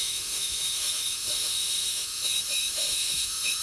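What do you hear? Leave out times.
Small handheld rotary tool with a fine pointed bit running at a steady whine, working the stamped lettering on a metal knife handle.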